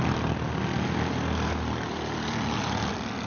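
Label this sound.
race car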